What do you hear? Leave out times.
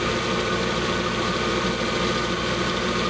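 Small belt-driven metal lathe running steadily, its motor and drive giving a steady hum with fixed tones, while a center drill in the tailstock drill chuck is fed into a spinning bar of hot-rolled steel.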